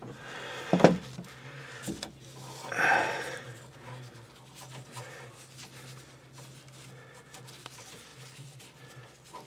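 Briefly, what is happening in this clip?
Hands and a screwdriver working on a furnace blower motor's wiring and metal housing.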